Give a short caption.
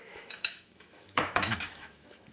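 Chopsticks and utensils clicking and tapping against glass bowls and a frying pan as noodles are lifted and served, in scattered light knocks.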